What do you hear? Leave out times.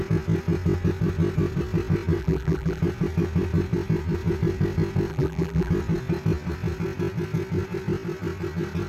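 Small fishing boat's engine running steadily, with a fast, even throbbing beat.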